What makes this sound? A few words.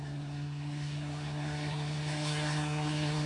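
aircraft engine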